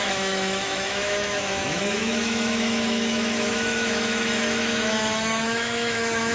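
Chainsaw engine speeding up about one and a half seconds in, then held at full throttle with a steady high whine, as used to cut up a storm-felled tree.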